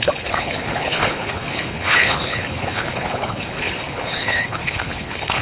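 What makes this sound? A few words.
water splash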